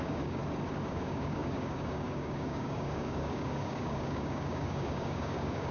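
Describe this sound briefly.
Diesel-electric locomotive engine idling at the platform, a loud, steady running hum with no change in speed.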